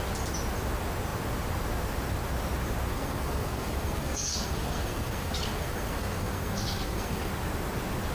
Forêt Roche Merveilleuse, Réunion - 20181120 11h34 lg78rvsa20 ambiance sonore Forêt Matarum CILAOS
INDEX
00:00:00 11h34 à lg78rvsa2084
00:15:12 z'oiseaux verts
00:17:35 passage touristes et plus de oiseaux blancs et verts.
00:18:26 début bruit hélicocoptère de type B4 fin 00:20:00
arrêt relatif des oiseaux.
00:22:12 merle et oiseaux-verts
00:22:58 hélicoptère de type écureuil
00:24:25 fin hélico
arrêt relatif des oiseaux.
00:27:40 reprise oiseaux
00:28:40 peu d'oiseaux
00:31:30 touristes, peu d'oiseaux
20 November, 11:34